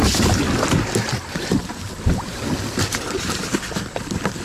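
Water splashing around wading feet as a small boat is pushed through shallow river water, with wind rumbling on the microphone. A dull knock comes about two seconds in.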